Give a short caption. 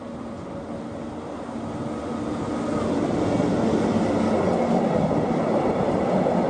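ÖBB class 1116 Taurus electric locomotive passing with a steady whine.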